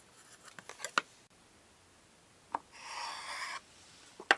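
Thin egg-crepe sheets being handled on a wooden cutting board: several light taps as the sheets are set down and stacked, and about two and a half seconds in, a second-long scraping rub.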